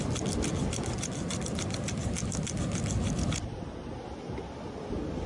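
Plastic bag being handled: a quick, irregular run of crinkles and crackles that stops abruptly a little past halfway, leaving wind and surf.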